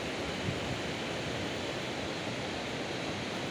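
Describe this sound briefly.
Steady, even rushing outdoor noise with no distinct events standing out.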